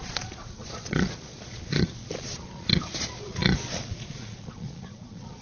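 Pig grunting in short, separate grunts, about five of them, the loudest near the end.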